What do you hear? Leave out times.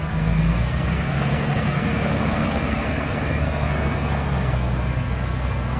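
Road traffic: pickup trucks towing horse trailers and other vehicles passing, a steady mix of engine and tyre noise.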